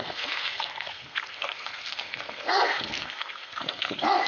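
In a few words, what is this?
dog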